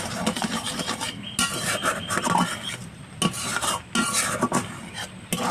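A metal spoon stirring and scraping through boiling milk and sugar in a kadai as it is cooked down into kheer, with irregular clinks against the pan. One sharp knock comes about one and a half seconds in.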